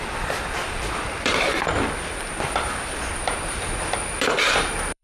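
Metal ladle scraping and clinking against a large metal pot as cooked biriyani rice is gently turned over, with scattered light knocks and a longer scrape about four seconds in.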